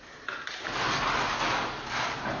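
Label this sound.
garage door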